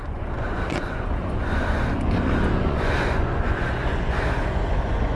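A single sharp click about half a second in, the latch or key lock of an alloy motorcycle top box, over a steady low rumble of traffic.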